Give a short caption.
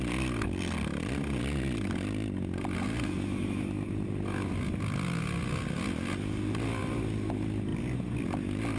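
Racing quad engine at high revs on a dirt track, its pitch rising and falling again and again as it is throttled through the corners and straights.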